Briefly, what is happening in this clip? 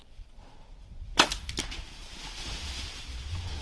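A bow shot on a hog.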